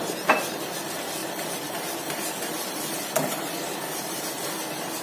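Wire whisk stirring a milk and salep ice-cream base in a stainless steel pan, a steady swishing scrape, with a sharp clink at the very start. The stirring is kept up without pause so the thickening salep milk does not stick or go lumpy.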